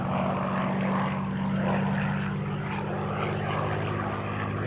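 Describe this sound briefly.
Supermarine Spitfire Mk.IX's Rolls-Royce Merlin V12 engine and propeller, a steady drone as the fighter flies a banking pass overhead.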